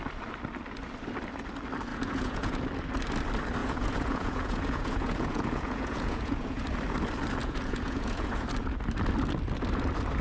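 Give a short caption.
Mountain bike riding over a rocky dirt trail: a steady crunch and rattle of tyres and bike over dirt and stones.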